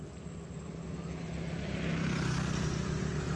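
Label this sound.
vehicle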